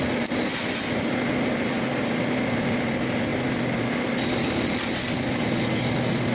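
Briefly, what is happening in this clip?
CNC turning centre running a turning cut with flood coolant spraying over the turret and workpiece: a steady machine hum with a constant low tone, and now and then a brief high hiss.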